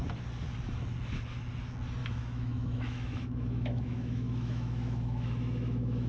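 Sportfishing boat's engine running as a steady low drone, growing a little louder about two and a half seconds in, with a few faint clicks and knocks over it.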